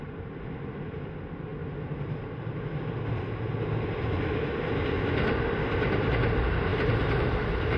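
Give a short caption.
Diesel excursion train (the first Asahiyama Zoo train) approaching across a steel girder bridge, its engines and wheels on the rails growing steadily louder as it nears.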